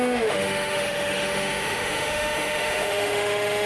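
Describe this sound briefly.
A BMW engine held flat out on a chassis dynamometer.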